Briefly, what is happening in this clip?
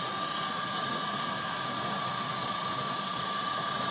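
Belt-driven single-screw fish feed pellet extruder running under load, making a steady hissing whine with a few steady tones in it.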